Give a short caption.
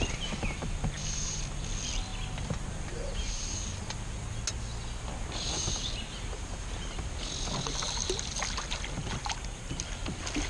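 Water sloshing along an aluminium drift boat's hull as the oars dip in the current.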